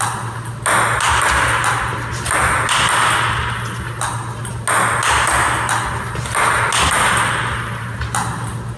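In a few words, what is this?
table tennis ball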